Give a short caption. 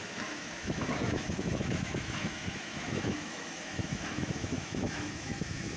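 Pt47 steam locomotive hissing steam steadily as it eases up to a carriage.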